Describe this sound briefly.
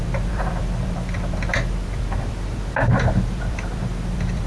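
Irregular light clicks and taps of small plastic and metal RC truck parts being handled and fitted by hand.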